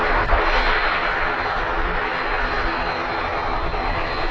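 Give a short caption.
ATR 72 turboprop's engines and propellers running, a steady loud drone with held propeller tones under a broad roar and a thin high whine.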